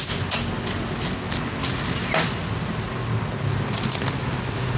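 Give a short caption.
Plastic packaging and a shopping bag rustling as they are handled, with a few sharp clicks and knocks from items being moved, over a low steady hum.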